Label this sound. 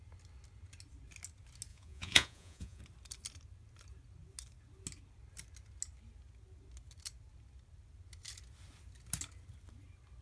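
spinning top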